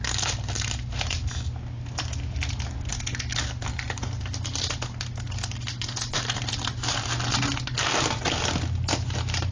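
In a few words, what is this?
card pack wrapper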